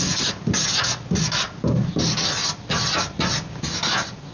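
Marker pen writing on flipchart paper: a quick series of short strokes, two or three a second, as letters are drawn.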